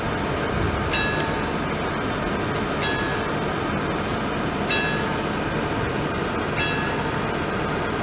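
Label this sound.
crossing bell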